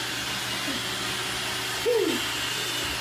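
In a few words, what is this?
robot vacuum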